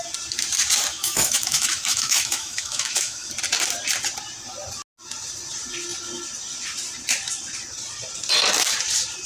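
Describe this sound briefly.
Pot of pork sinigang broth simmering on a gas stove.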